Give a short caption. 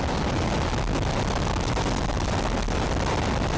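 Zipline trolley running at speed along its steel cable, mixed with wind buffeting the microphone: a loud, steady rushing noise.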